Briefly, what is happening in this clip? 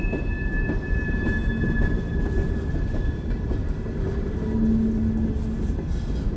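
Coal train's freight cars rolling past close by: a steady rumble of steel wheels on rail.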